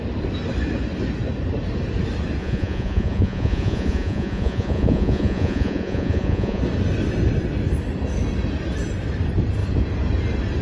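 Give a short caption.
Covered hopper cars of a freight train rolling past on steel rails: a steady noise of wheels on track, with a few sharp metallic clicks scattered through.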